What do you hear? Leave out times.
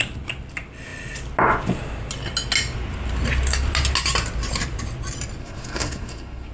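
Metal spoon and fork clinking and scraping on a plate while eating fish and rice, in scattered clicks.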